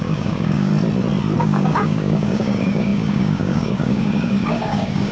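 Small motorcycle engine running with a steady, even drone as the bike rides slowly along.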